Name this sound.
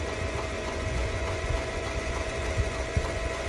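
starter motor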